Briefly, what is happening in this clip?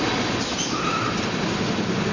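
A Canadian Pacific freight train rolling past at close range: a steady loud rumble and clatter of wheels on the rails.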